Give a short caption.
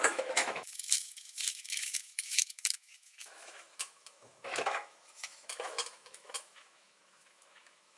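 Kitchen handling sounds: plastic rustling and a clear plastic food container being handled, with light clinks and knocks.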